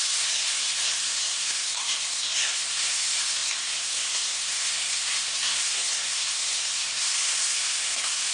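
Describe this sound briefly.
Chopped onions and tomatoes frying in oil in a metal kadhai, a steady sizzle, while a metal spatula stirs and scrapes the pan with scattered clicks.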